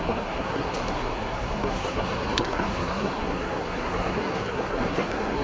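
Small, shallow creek flowing over a rocky bed: a steady rush of running water.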